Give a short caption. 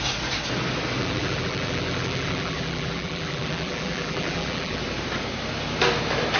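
1964 Chevrolet pickup's engine running steadily as the truck reverses slowly out of a carport.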